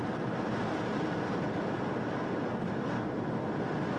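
Steady rush of air and engine noise on the flight deck of a Boeing 747-400F in descent on approach, with a faint click about three seconds in.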